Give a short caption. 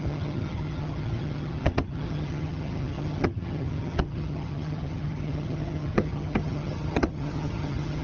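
Aerial firework shells bursting in the distance, about seven sharp bangs at uneven intervals, some in quick pairs, over a steady low rumble.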